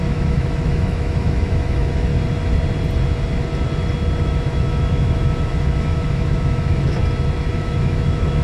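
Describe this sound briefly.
Steady drone of running machinery.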